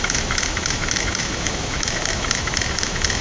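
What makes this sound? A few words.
ticking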